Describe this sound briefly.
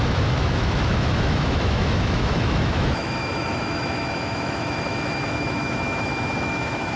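Mi-8 military helicopter in flight: the steady rush of its twin turboshaft engines and rotor, with a high turbine whine. It comes in several segments that change abruptly in tone and loudness.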